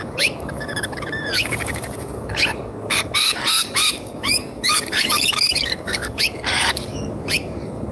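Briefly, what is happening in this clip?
Rainbow lorikeets screeching and chattering in short, shrill calls that come in quick clusters throughout, some loud and some fainter, over a faint steady background.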